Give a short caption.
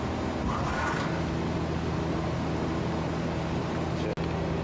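Okuma LB3000 EXII CNC lathe running with a steady hum.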